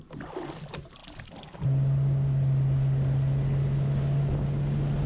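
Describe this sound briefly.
Clicks and knocks of handling as the bow-mounted electric trolling motor is stowed.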